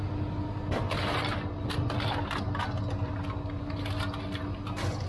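Aluminum cans and scrap metal clattering as they are tossed by hand out of a trailer onto a scrap pile, in irregular bunches of rattles and clanks, over a steady low mechanical hum.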